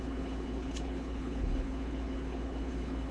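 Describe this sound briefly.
Steady low background hum, with a few faint clicks and a soft bump as a stack of trading cards is handled and flipped through.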